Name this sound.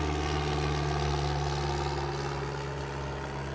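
vehicle engine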